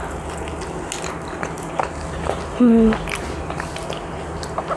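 A person chewing a mouthful of sandwich close to a clip-on microphone, with soft, scattered small mouth clicks and smacks. About three seconds in there is a brief hummed "mm".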